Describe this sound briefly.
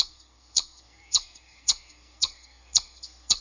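A small squirrel's alarm call.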